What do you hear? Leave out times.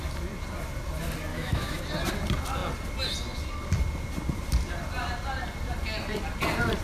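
Soccer ball being kicked and players running on artificial turf: a handful of sharp thuds at uneven intervals, over a low steady rumble.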